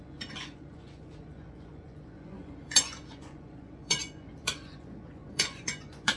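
Knife and fork clinking and scraping on a dinner plate while cutting and picking up food in sauce: a string of sharp clinks, the loudest about two and a half seconds in.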